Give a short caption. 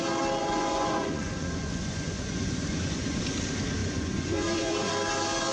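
BNSF diesel freight locomotive's multi-tone air horn sounding the grade-crossing signal.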